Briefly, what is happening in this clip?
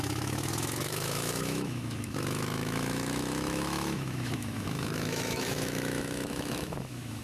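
Harley-Davidson Sportster 72's 1200 cc V-twin running steadily at low speed in traffic.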